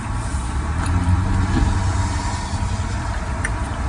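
A steady low rumble with a hum, like a running engine or passing road traffic, with no distinct events.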